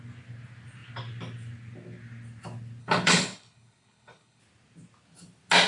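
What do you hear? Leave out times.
Wooden shelf-frame parts knocking against each other and the table saw's top as the rails are fitted into the side pieces: about six sharp wooden knocks spread out.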